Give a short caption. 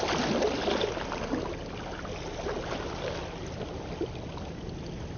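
Wind noise on the microphone and water sloshing around a fishing boat.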